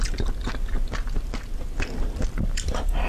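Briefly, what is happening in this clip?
Close-miked mukbang eating of black-bean-sauce noodles.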